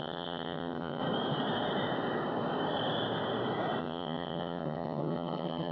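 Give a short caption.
Diesel engine of a cargo lighter running steadily, a continuous rumble.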